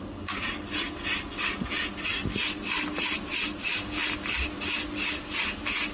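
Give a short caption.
LEGO Technic air valve with motor-driven gears pinching an aquarium tube, working in a steady rhythm.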